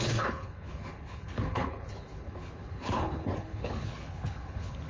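Metal scraping and clanking as a squirrel-cage blower wheel is worked out of its galvanized sheet-metal housing. There is a scrape at the start, a sharp knock about one and a half seconds in, and the loudest knock about three seconds in, with a few lighter knocks after.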